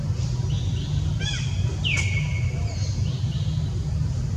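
Forest birds chirping and calling, with one louder call about two seconds in that slides down in pitch and then holds for about a second. A steady low rumble runs underneath.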